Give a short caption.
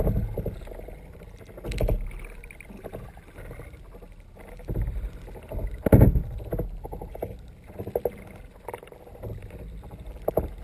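Water sloshing and knocking against a kayak's hull as it is paddled, heard muffled through a GoPro dive housing mounted under the hull.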